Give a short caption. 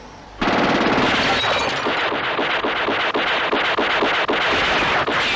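Film battle gunfire from automatic rifles and machine guns.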